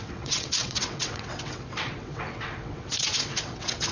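A drinking glass pressed and twisted through rolled pie dough onto a countertop to cut out circles: scattered short scrapes and light knocks, the loudest cluster about three and a half seconds in.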